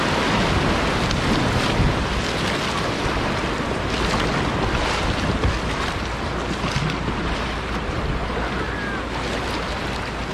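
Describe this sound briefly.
Whitewater rapids of a river running high in flood, rushing steadily.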